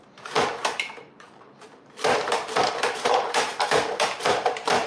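Carrots being sliced on an upright mandoline slicer, the food holder pushed down over the blade. A few separate knocks come first, then from about two seconds in a fast, even run of sharp slicing strokes, about four to five a second.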